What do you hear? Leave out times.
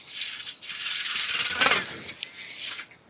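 Birds chirping and calling faintly over and over.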